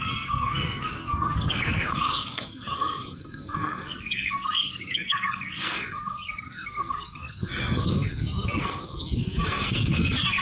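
Birds chirping and calling over and over, with a thin steady high tone behind them. Low rumbling gusts of wind on the microphone swell about one and a half seconds in and again near the end, when they are loudest.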